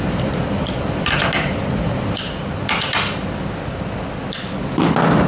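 Light metallic clicks and ticks of a screwdriver working screws into a scooter's aluminium light housing, in small clusters of two or three. Near the end comes a louder, brief rustle and knock as the wiring is handled.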